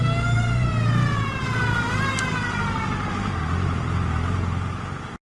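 WWII M8 Greyhound armoured car driving away: a high whine from the vehicle falling slowly and steadily in pitch over the low rumble of its Hercules six-cylinder petrol engine. The sound cuts off suddenly about four and a half seconds in.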